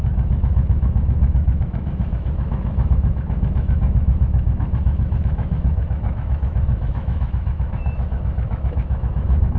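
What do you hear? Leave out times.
A sailboat's inboard diesel engine running steadily, a low, even, pulsing rumble.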